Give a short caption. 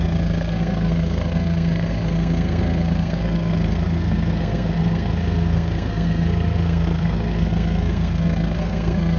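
Aircraft engine drone heard inside the cockpit.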